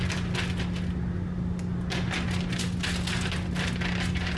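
Hands pressing and spreading diced potato cubes on a foil-lined sheet pan: irregular clicking and crackling of the cubes shifting against one another and the crinkling aluminium foil, over a steady low hum.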